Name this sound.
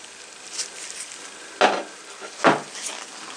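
tin snips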